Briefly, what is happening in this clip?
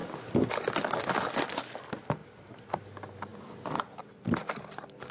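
Hands unwrapping and opening a sealed trading card box.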